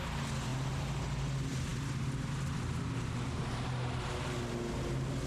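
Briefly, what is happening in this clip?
Small gasoline engine of lawn equipment, most likely a mower, running steadily at constant speed.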